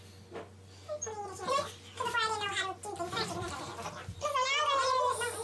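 A run of drawn-out, wavering meowing calls. They start about a second in and are loudest near the end.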